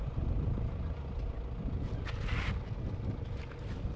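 A vehicle engine idling: a steady low rumble with a constant hum above it, and a short rustle about two seconds in.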